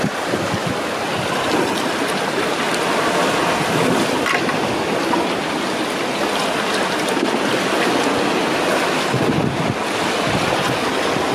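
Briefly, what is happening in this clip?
Seawater surging and washing over shoreline rocks and through a rock pool, with wind buffeting the microphone. A few short, sharp clicks stand out.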